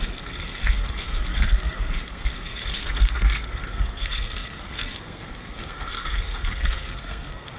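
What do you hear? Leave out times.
Storm wind gusting and buffeting the microphone in surges, over a steady hiss of wind.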